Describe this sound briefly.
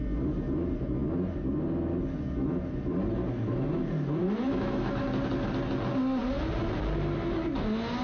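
Turbocharged Honda drag car engine heard from inside the car under hard acceleration.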